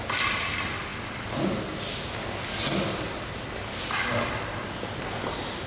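Bare feet stepping and sliding on the mat and hakama swishing as two people move through a paired wooden-sword drill, heard as a string of short hissy bursts with a few soft thuds.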